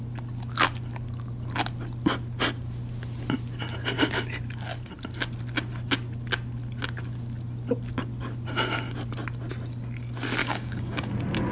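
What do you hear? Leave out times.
Close-up chewing of sea grapes (umibudo seaweed): many sharp, irregular crackling pops as the small beads burst in the mouth, over a steady low hum.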